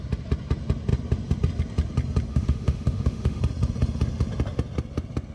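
Engine of a motorized railroad speeder running with a rapid, even popping beat.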